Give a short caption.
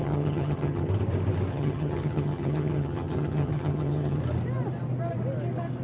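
Stock car engine running steadily at idle.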